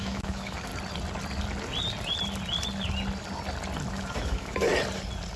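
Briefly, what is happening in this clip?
Thick squid curry simmering in a clay pot and being stirred with a wooden spoon.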